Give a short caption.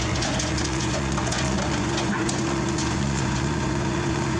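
Kobelco SK50 mini excavator's diesel engine running steadily under working load.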